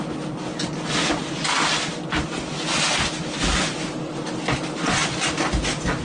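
Plastic stretch wrap and cardboard packaging rustling and crinkling in several short swells as flat-packed panels are pulled about. A few light clicks and one low knock of a board near the end.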